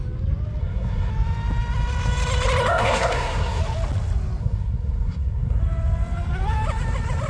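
Electric brushless motor of a small RC mono hull boat whining at speed. The pitch rises to a loud peak about three seconds in as the boat passes close, then falls and climbs again near the end, over a steady low rumble.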